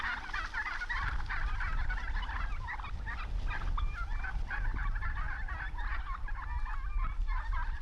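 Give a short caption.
A flock of wild turkeys calling continuously, many birds overlapping in a dense chatter.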